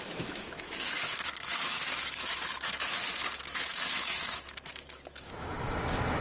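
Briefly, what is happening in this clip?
Clear plastic bag crinkling and crackling in loud bursts as a camera wrapped in it is handled.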